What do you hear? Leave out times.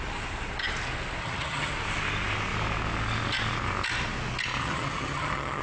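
Outdoor street noise of passing road traffic, including a motorcycle.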